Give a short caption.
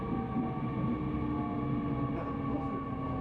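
Running sound of an E501 series electric train heard inside the car: steady wheel and rail noise with the whine of the traction motors and inverter.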